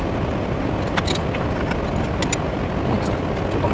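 Light metallic clicks and taps of hand tools being handled at a metal lathe's chuck and tool post, with one sharper click at the start, over a steady low workshop hum.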